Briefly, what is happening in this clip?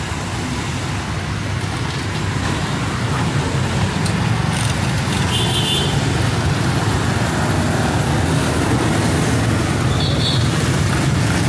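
Road traffic noise: a steady low rumble of passing engines that grows steadily louder.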